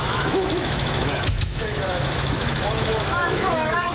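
Voices and chatter from people around a live band stage between songs, over a steady low hum, with a single sharp thump about one and a half seconds in.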